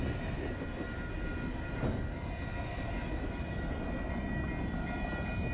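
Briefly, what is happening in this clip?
Freight train cars rolling past close by: a steady loud rumble and clatter of steel wheels on the rails, with a steady high-pitched ringing tone running on top.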